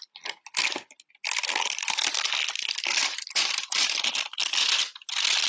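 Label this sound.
plastic wrapper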